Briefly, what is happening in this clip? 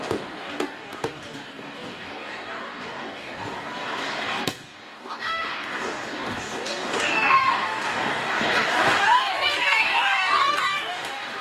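Indoor volleyball rally.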